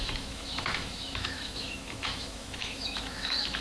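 Typing on a computer keyboard: a faint, irregular run of key clicks as a password is entered.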